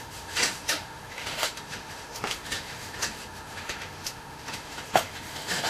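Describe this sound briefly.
Copper tubing being coiled by hand around a small propane cylinder.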